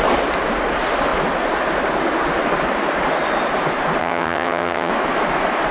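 Steady rush of shallow river water flowing over rocks.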